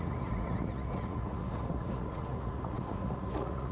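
Wind rumbling on the microphone, with a faint steady high-pitched hum over it.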